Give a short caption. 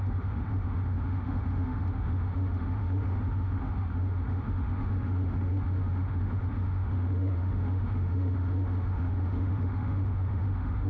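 Motorcycle cruising at a steady road speed, its engine holding a constant note under heavy wind rush on the microphone; no gear changes or revving.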